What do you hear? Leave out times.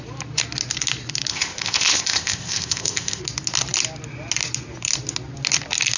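The foil wrapper of a Pokémon Base Set booster pack crinkling and tearing as it is pulled open by hand.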